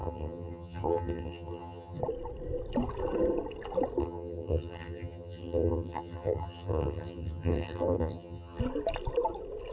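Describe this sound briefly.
Water heard through an underwater camera's housing: muffled gurgling and bubbling with irregular pops and clicks, over a steady hum.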